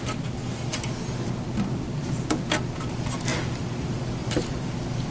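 Hands picking turkey meat off a metal tray and handling a glass: a scattering of small sharp clicks and taps over a steady low hum.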